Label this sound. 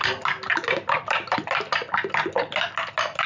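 spoon in bowl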